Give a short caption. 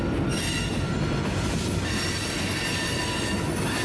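Train cars rolling past with a steady rumble and high-pitched wheel squeal that comes and goes.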